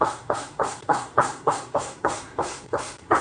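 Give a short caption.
Black marker scrubbed back and forth across paper to fill in a large solid black area.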